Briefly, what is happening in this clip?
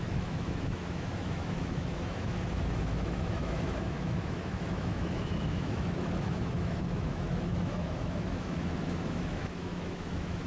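Steady, loud hiss with a low hum underneath, unchanging throughout; no separate scraping or clicking strokes stand out.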